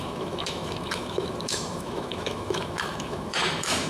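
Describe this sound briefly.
Close-miked mouth sounds of a person chewing pig's large intestine.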